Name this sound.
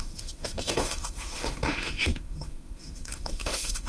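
playing cards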